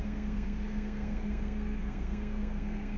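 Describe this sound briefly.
Traffic on a highway heard from a moving vehicle: a steady engine hum at cruising speed over continuous road and wind roar with a low rumble.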